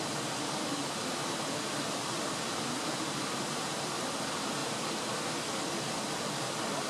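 Siklawa mountain waterfall rushing: a steady, unbroken noise of falling and cascading water.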